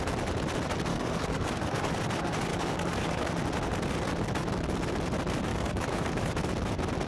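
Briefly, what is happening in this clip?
Caterham Roadsport race car's Ford Sigma four-cylinder engine running hard at racing speed, mostly buried under heavy wind noise on the microphone of the open cockpit.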